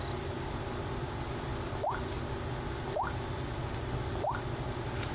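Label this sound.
phone touch sound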